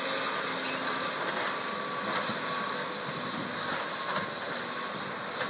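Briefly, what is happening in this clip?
Hydraulic excavator working, its diesel engine droning and rising and falling in pitch as it digs.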